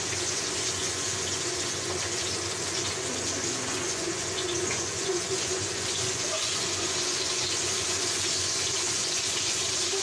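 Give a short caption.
Fish fillet pieces sizzling in hot oil in a stainless-steel wok.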